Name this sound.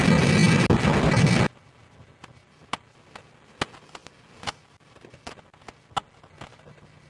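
storm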